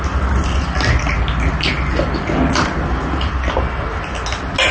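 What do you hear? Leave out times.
A toddler chewing and smacking her lips on a chicken wing: faint wet clicks and squelches.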